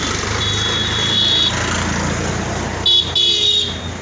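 Street traffic running steadily, with vehicle horns honking: a longer high-pitched horn early on and two short honks a little after three seconds in.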